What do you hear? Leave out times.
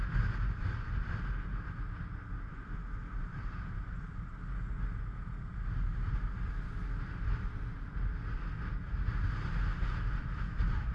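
Motorcycle riding along at speed: a steady engine drone under constant wind rush on the camera microphone.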